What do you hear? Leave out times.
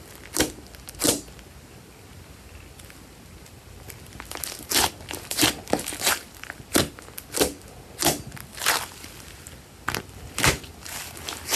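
Thick pink slime, clear slime mixed with makeup, clay and foam, being squeezed, stretched and pressed by hand. It gives irregular sticky pops and crackles, with a few short pauses.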